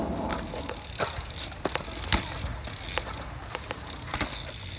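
BMX bike tricks on concrete: the tyres and frame knock and tap against the ground as the rider hops and pivots between wheels, giving an irregular run of sharp knocks, the loudest about two seconds in.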